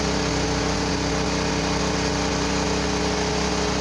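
Small passenger motorboat's engine running at a steady speed, heard from aboard.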